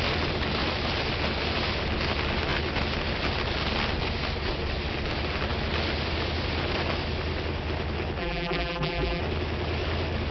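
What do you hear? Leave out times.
Street-legal sprint car's fuel-injected V8, with eight open injector stacks, running at a steady cruise on the street, its note stepping down and back up a little a few times. Heavy wind noise on the microphone.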